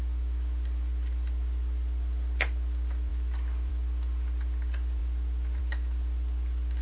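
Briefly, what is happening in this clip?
Scattered light clicks and taps of small parts being handled against an airsoft gearbox shell while a shim is changed.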